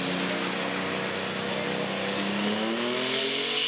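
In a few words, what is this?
tractor engine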